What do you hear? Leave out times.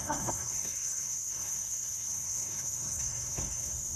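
Steady high-pitched chorus of insects, crickets or cicadas.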